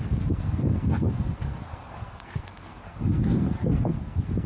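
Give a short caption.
Footsteps on asphalt mixed with the rumble of a phone microphone being handled while walking.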